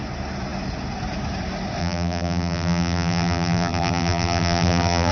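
Diesel engines of two WDM3D locomotives at the head of an express train, a low engine throb growing steadily louder as the train approaches.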